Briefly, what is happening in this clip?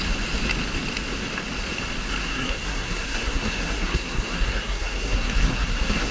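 Sled runners sliding and scraping over packed snow, picked up by a camera riding on the sled, with wind on the microphone: a steady rushing noise over a low rumble.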